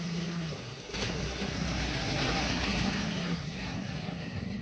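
A motor vehicle engine running nearby with a low hum. It swells abruptly about a second in, is loudest midway, then eases a little.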